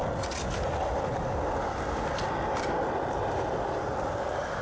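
Skateboard wheels rolling steadily over smooth concrete, a continuous rumble with a few light ticks.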